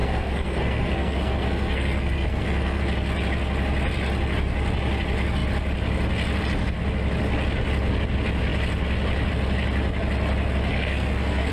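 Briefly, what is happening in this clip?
EMD 567 diesel engine of an NZR Da class (EMD G12) locomotive running under power, heard close from the locomotive's front end along with the running noise of the moving train.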